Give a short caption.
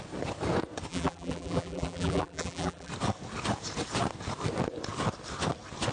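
Freezer frost ice being bitten and chewed close to the microphone: a dense, unbroken run of crisp crunches and crackles, with louder bites now and then.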